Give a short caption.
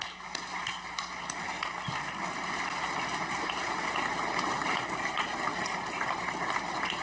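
A large audience applauding in a high-ceilinged hall: first scattered clapping.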